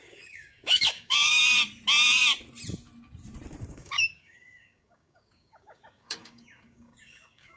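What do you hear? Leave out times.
A flock of rose-ringed parakeets chirping and squawking as they feed on grain, in short scattered calls.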